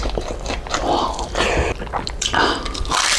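Crunching and chewing of crispy lechon kawali (deep-fried pork belly): irregular crunchy bites, the loudest crunch about two and a half seconds in.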